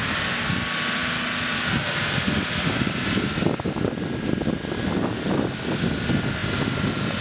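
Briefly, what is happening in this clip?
Toyota Land Cruiser engine running under load as the SUV drives through deep mud, heard through heavy wind buffeting on the microphone.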